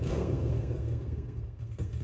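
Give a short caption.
Single-cylinder four-stroke engine of an X-Pro 125cc pit bike, its carburettor jets freshly cleaned: one short burst as it is kicked over.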